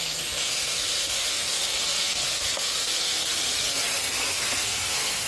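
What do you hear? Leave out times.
Spice paste sizzling steadily in hot oil in a kadai as it is fried down with kasundi mustard.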